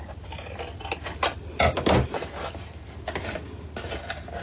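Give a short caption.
Scissors cutting through thin cardstock in a few short snips.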